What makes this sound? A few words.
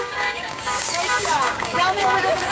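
car horn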